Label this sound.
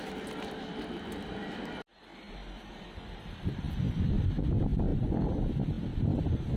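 wind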